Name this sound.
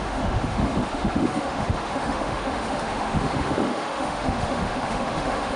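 vehicle engine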